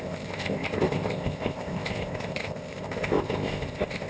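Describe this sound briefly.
Dishwasher rinse cycle heard from inside the tub: water jets from the rotating spray arm hissing and splashing against the racks and walls over the steady hum of the pump.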